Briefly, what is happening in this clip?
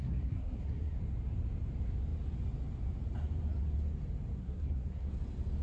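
A Mercedes-Benz OH 1526 NG coach's diesel engine and road noise heard from inside the cabin while driving: a steady low rumble.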